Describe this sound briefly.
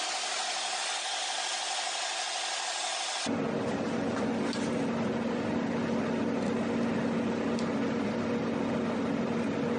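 A power tool grinding metal.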